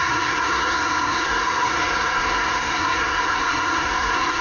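Small DC gearmotor running steadily with an even whine, driving a turntable through a toothed flat belt while a hand drags on the table to load the motor.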